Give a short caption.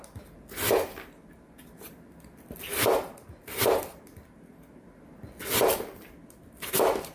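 A knife cutting through Korean radish and striking a plastic cutting board.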